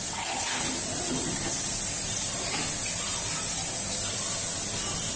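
Broccoli and corn frying gently in a pan over a low gas flame: a steady high sizzling hiss, with a couple of light clicks about half a second and nearly three seconds in.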